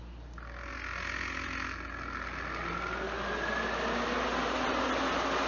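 Twin electric radiator cooling fans switch on about half a second in and spin up. The rush of air and a whine rise steadily in pitch and loudness as the variable speed controller soft-starts them at reduced power to limit the current draw.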